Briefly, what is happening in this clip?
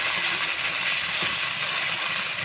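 Onions and spice paste sizzling in oil in a steel kadai, stirred with a steel spoon that scrapes the pan and now and then clicks sharply against the metal.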